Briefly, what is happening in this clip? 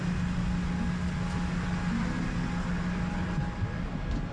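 Steady drone of a parked Boeing 787 Dreamliner's cabin air conditioning.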